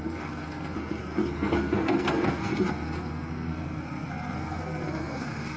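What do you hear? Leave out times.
Doosan 140 wheeled excavator's diesel engine running steadily under hydraulic load as it loads a tractor trolley.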